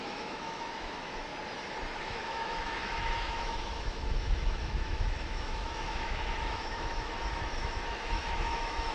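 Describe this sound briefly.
Boeing 737-800's CFM56-7B turbofans at takeoff thrust during the takeoff roll.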